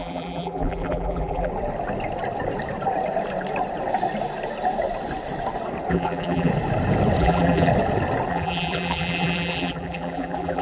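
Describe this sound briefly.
Scuba diver breathing through a regulator underwater.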